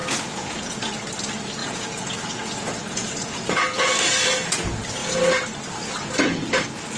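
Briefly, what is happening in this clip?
Metal hand tools clinking and knocking against a small-block Chevy engine as a wrench works its front bolts. The scattered sharp knocks sit over a steady hiss.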